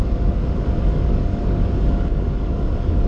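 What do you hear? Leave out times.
Subaru XV 2.0i's four-cylinder boxer engine held at high revs by the Lineartronic CVT near top speed, heard inside the cabin as a steady drone under heavy wind and road noise.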